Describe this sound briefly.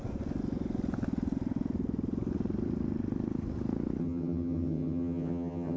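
Motorcycle engine running while riding, heard from on the bike.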